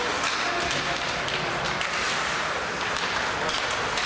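Ice hockey game in a rink: a steady wash of arena and crowd noise with scattered sharp clicks and taps, typical of sticks, puck and skates on the ice.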